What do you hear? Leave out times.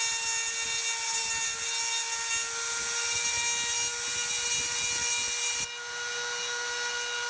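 Dremel rotary tool with a conical abrasive stone running at high speed, a steady high-pitched whine, grinding away the acrylic of an orthodontic appliance.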